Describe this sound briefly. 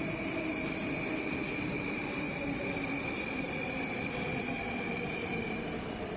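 Moskva-2024 metro train pulling into the station.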